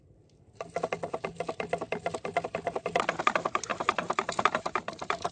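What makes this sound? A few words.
line spool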